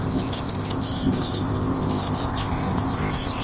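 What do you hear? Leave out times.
Songbirds calling.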